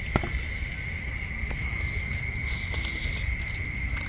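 Night insects, crickets, chirping steadily: a continuous high drone with a pulsing chirp about four or five times a second over it. A few faint clicks sound now and then.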